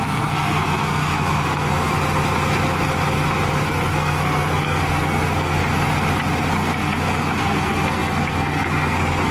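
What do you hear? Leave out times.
Shantui crawler bulldozer's diesel engine running steadily as the dozer pushes soil with its blade.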